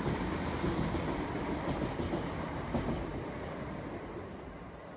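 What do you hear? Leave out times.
Electric multiple unit train passing through a station: wheels rumbling and clacking over the rail joints, building as it draws level and fading as it moves away.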